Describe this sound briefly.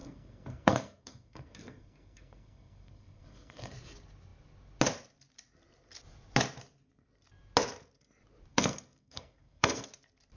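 Aluminium blind rivets being set with a lazy-tong hand rivet tool: a few light clicks.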